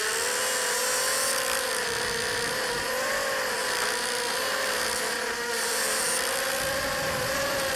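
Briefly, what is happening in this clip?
Racing quadcopter's electric motors and propellers whining, heard from the onboard camera: one buzzing pitch that keeps rising and dipping with the throttle as it flies.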